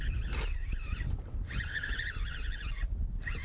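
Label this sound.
fishing reel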